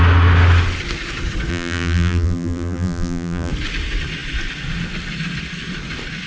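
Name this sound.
wind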